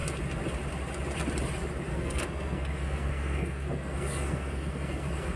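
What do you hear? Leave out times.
Steady low drone of a moving car's engine and tyres on the road, heard from inside the cabin.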